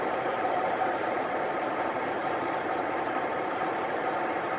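Steady diesel idle from the onboard sound systems of MTH Premier O-scale model diesel locomotives (a GE U30-C and EMD units) standing with their train.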